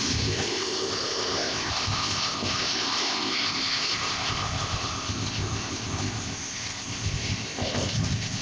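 Motorised toy steam train running around its plastic track: a steady whirring hiss from the motor and wheels with a low pulsing hum beneath.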